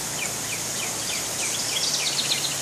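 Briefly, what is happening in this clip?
Birds chirping in a string of short, quick notes, faint against a steady hiss and a low hum.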